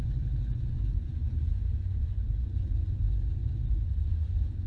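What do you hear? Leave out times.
Car engine running at low cruising speed, heard close from a camera on its hood.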